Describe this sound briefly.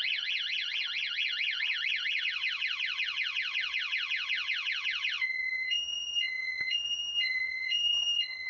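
Hawk Cyclone scooter alarm going off in full, set off by the scooter being moved after its warning chirps. It cycles through its siren tones: a fast warble.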